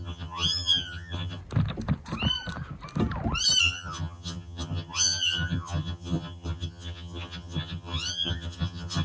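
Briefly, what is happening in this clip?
Baby kittens mewing.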